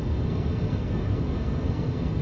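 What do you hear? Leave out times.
Steady drone of a turboprop airliner's engine and propeller, heard inside the cabin beside the wing, during the low final approach to landing.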